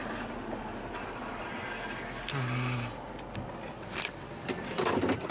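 Inside a pickup truck's cabin as it rolls slowly up a gravel driveway: a steady noise of engine and tyres, with a few sharp clicks and knocks in the last second and a half.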